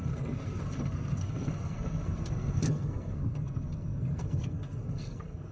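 Toyota Passo's engine running and tyres rolling as the small automatic car drives forward in D, heard from inside the cabin: a steady low rumble, with a single sharp click about three seconds in.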